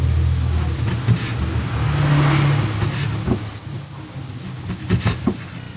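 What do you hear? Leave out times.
Kitchen knife slicing thin pieces from a block of tempeh on a wooden cutting board: a few faint soft taps of the blade meeting the board, over a low background hum that fades out.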